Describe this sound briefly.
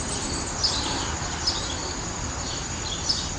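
Peacock calls.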